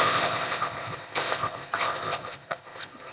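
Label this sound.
sewing machine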